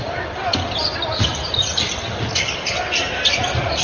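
Basketball being dribbled on a hardwood court, a series of low thumps, under the steady murmur of an arena crowd.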